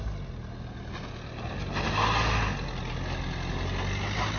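Dacia Duster's engine working under load as the SUV climbs a steep dirt bank, getting louder about two seconds in.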